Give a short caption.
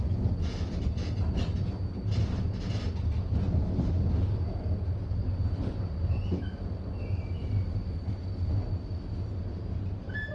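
Siemens ULF low-floor tram running, heard from inside the passenger saloon: a steady low rumble of wheels on rail under a thin, steady high whine.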